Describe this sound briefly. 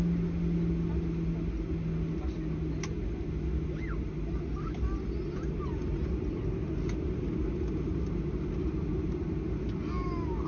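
Boeing 737-800 cabin noise: the jet's CFM56-7B engines and airframe making a loud, steady, deep rumble.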